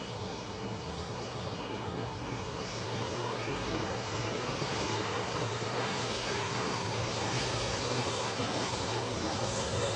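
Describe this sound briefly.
Airbus A320-214's CFM56 turbofan engines spooling up for takeoff.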